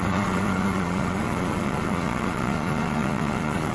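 Briggs & Stratton Quantum single-cylinder lawn mower engine running steadily at an even, unchanging speed. With the mouse nest cleared from its air-vane governor, it now runs well and holds its speed.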